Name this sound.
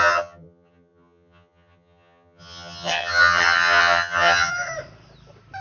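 rooster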